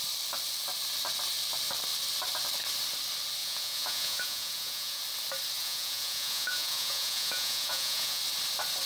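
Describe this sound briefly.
Chopped onions, tomatoes and bell peppers sizzling in hot oil in an aluminium pot.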